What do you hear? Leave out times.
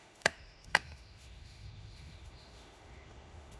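Batoning kindling: a wooden baton knocking on the spine of a fixed-blade bushcraft knife to drive it through a piece of wood.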